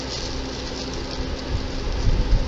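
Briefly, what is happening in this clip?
Plastic bag rustling as hands handle cold-porcelain clay and plastic measuring spoons.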